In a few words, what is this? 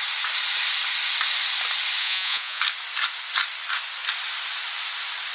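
frying pan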